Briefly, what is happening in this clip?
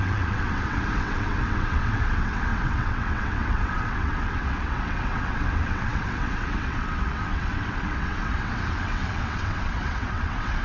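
Steady multi-lane road traffic.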